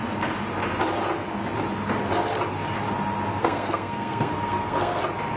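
Vertical automatic pouch packing machine running: a steady mechanical hum with a faint high tone, and a sharp clack from the sealing and cutting jaws about three times every four seconds as each snack pouch is sealed and cut off.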